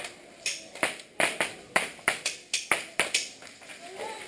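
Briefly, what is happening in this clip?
Airsoft rifles firing in an exchange at close range.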